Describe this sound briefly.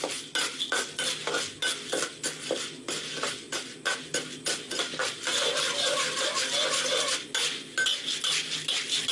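Metal spatula scraping and stirring dry popcorn kernels around a steel wok, with many irregular clicks and rattles as the kernels and spatula hit the metal, over a steady hiss.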